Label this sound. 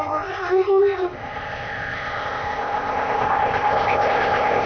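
train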